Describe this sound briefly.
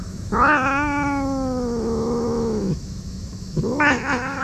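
Cat growling and yowling in anger.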